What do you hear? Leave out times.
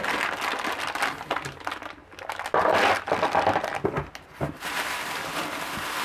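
Packing material rustling and crinkling as hands dig through a cardboard box of shredded-paper filler and plastic-bagged stones.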